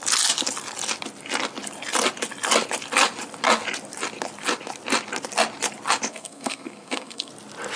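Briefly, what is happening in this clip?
Close-miked crunching and chewing of crisp-battered Korean market-style fried chicken.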